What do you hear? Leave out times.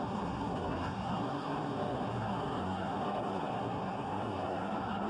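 Subway work train's diesel locomotive running with a steady low engine drone.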